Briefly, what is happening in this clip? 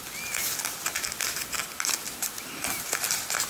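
A sheet of origami paper being folded and creased by hand: faint, irregular crinkling and rustling with short crisp clicks as the flaps are squashed and pressed flat.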